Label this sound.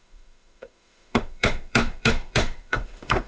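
hammer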